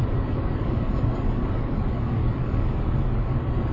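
Steady rumble of a car driving along a highway, heard from inside the cabin through a dash cam's microphone: engine and tyre noise, deep and even.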